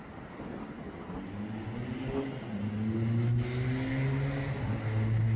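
A road vehicle's engine accelerating, growing steadily louder, its pitch climbing, dipping once and climbing again. It cuts off suddenly near the end.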